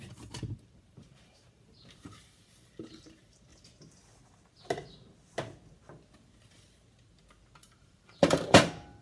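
A plastic spatula scraping and tapping thick bark butter out of a plastic food processor bowl into a stainless steel mixing bowl, in a few scattered knocks. Near the end there is a loud clatter as the plastic processor bowl is set down on the stovetop.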